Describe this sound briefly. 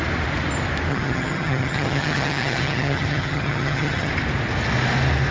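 Steady low hum with an even hiss of background noise.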